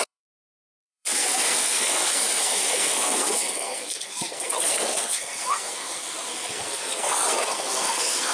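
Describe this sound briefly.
Black Sea surf breaking and washing onto a sandy beach: a steady rushing wash that swells and eases.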